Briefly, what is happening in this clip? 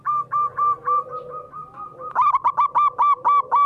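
Zebra doves (perkutut) calling back and forth.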